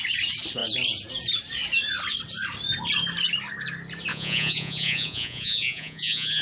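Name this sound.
starling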